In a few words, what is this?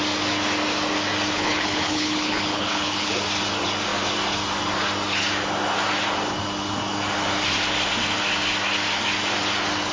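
blow dryer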